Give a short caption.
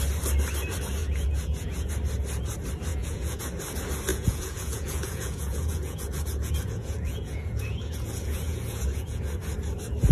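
Gloved hands rubbing over the smooth leather of a handbag, a steady soft rubbing.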